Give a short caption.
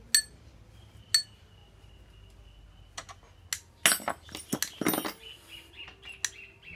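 A small handlebar bicycle bell rung by hand.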